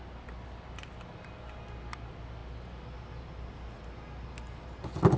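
Adjustable wrench tightening a thin nut on a lamp's threaded metal rod: a few faint metal clicks, then a short louder clatter near the end, over a steady low hum.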